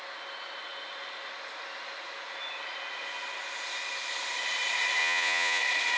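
JR Freight EF210 electric locomotive approaching and passing at the head of a container freight train. A steady high whine and rolling wheel noise grow louder from about two and a half seconds in and peak near the end.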